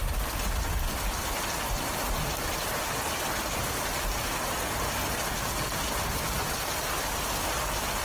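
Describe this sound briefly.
Heavy rain falling steadily.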